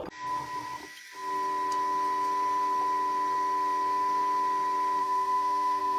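Microwave oven door shutting, then the oven starting and running with a steady electrical hum and whine that grows louder about a second in.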